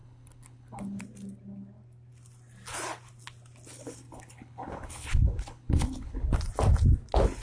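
Handling noise from a phone with its microphone covered: rustling and scraping against fabric, then a run of dull thumps and knocks in the last few seconds as it is moved. A low steady hum underneath stops about four and a half seconds in.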